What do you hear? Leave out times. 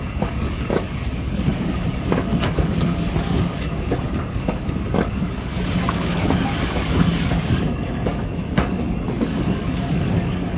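Heritage diesel-hauled train on the move: a steady low engine drone, with irregular clicks and knocks from wheels and coaches running over the track.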